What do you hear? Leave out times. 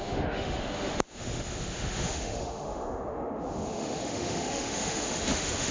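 Whitewater rapids rushing loudly and steadily around a kayak, heard close up from the boat.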